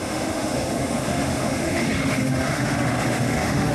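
Speedboat engine running at speed, a steady drone that grows louder as the boat approaches, with the hiss of its wake on the water.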